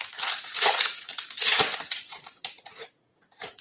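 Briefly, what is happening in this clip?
A short thump.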